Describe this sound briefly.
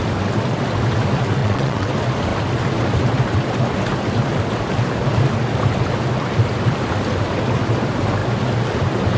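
Shallow mountain stream rushing and splashing over rocks: a steady, unbroken rush of water with a low rumble underneath.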